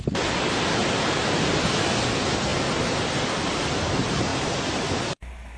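Steady, even rushing noise that starts abruptly just after the start and cuts off sharply about five seconds in.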